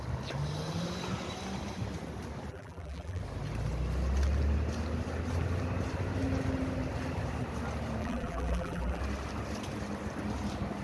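Street traffic: vehicle engines passing with pitch gliding up and down, the loudest low rumble about four seconds in, over wind noise on the phone's microphone.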